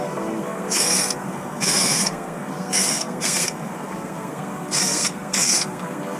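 Aerosol can of spray primer hissing in six short bursts, about a third to half a second each, as a model truck chassis is primed.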